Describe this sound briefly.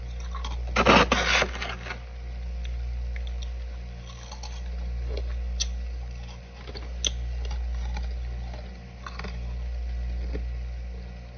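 Metal spoon scraping and crunching through thick freezer frost.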